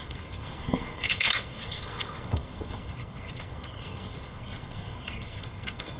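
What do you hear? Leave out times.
Metal parts and hand tools being handled.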